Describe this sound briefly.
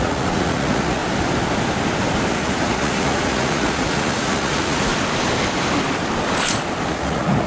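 Ocean surf washing steadily around the wader, with wind buffeting the microphone.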